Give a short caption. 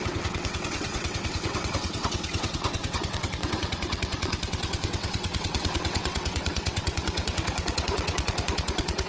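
Engine-driven stone-grinding machine running steadily with a fast, even beat.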